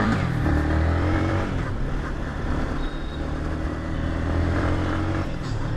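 Yamaha MT15's 155 cc single-cylinder engine pulling away and accelerating. Its pitch rises and drops back as it shifts up, about one and a half seconds in and again near the end.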